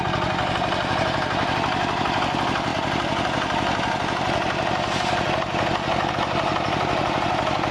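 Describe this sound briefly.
Walking tractor's single-cylinder diesel engine running steadily under load while pulling a plough through soil, with a fast, even knocking beat.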